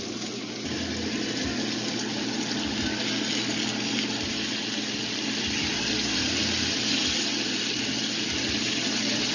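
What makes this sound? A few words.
frying fish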